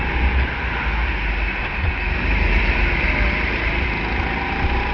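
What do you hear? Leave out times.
Go-kart engine running while the kart laps the track, its pitch rising and falling with the throttle through the corners. Wind rumbles steadily on the microphone underneath.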